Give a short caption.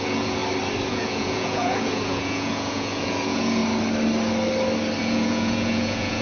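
Underground jumbo drill rig's hydraulic power unit running, a steady machine hum with several held whining tones.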